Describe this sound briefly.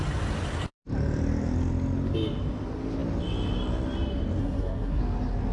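Street traffic and road noise heard from a moving bicycle, with heavy low rumble from wind on the camera's microphone.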